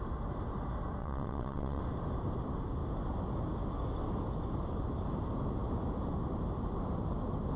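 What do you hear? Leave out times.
Steady road noise of a car cruising at city speed: tyres on asphalt and a constant rush of wind, even in level throughout.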